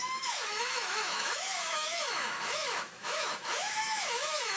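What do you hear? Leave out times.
Power cutting tool with an abrasive wheel, likely an angle grinder, cutting into the rusted steel of a car frame at a weld.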